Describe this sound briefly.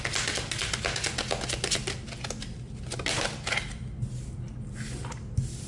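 A deck of Kipper fortune-telling cards being hand-shuffled.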